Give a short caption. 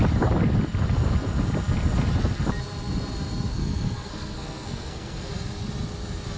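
DJI Mavic quadcopter flying close by.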